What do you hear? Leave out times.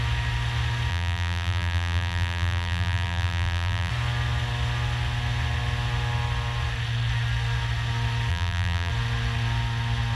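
Radian Pro glider's brushless electric motor and propeller running in flight, heard from the onboard camera as a steady drone with air rushing over the microphone.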